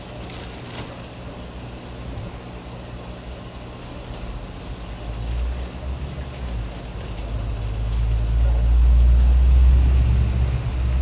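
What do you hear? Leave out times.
Steady bubbling, watery noise of aquarium air and filtration, with plastic fish bags being handled now and then.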